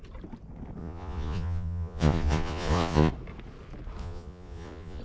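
Wind rumbling on the microphone out on the open water, with a cluster of sharp knocks and rustles about two seconds in from hands handling a freshly caught fish.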